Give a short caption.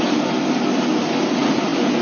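Steady background hum of a restaurant dining room, with a few faint short clicks.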